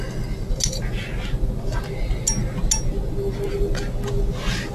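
A few faint, sharp clicks of metal surgical instruments (needle holder and forceps) being handled while suturing, the clearest about half a second in, over a steady low hum.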